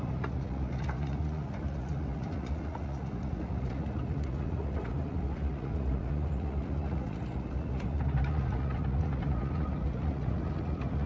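Bucket wheel excavator at work, its wheel turning and cutting into the pit: a steady low machinery hum with scattered clanks.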